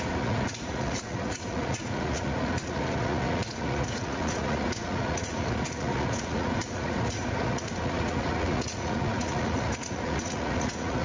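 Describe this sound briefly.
Chicken livers and gizzards sizzling and bubbling in sauce in a wok, with sharp irregular crackles and pops throughout, over a steady hum.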